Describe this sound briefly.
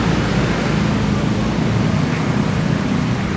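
City street traffic on a wet road: the engines of passing cars and motorcycles and a steady hiss of tyres.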